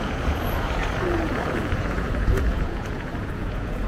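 Busy street ambience heard while rolling along: a steady low rumble, with faint voices of passers-by now and then.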